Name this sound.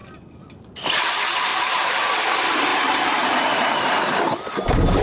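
ice auger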